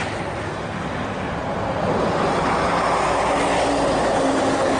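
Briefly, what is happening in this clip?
Road traffic passing close by, heavy diesel lorries among the cars: about five vehicles swell up and fade one after another in a rush of tyre and engine noise.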